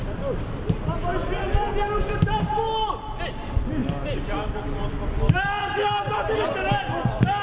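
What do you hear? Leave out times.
Players' shouts and calls carrying across a football pitch during play, many voices overlapping, with occasional dull thuds of the ball being kicked.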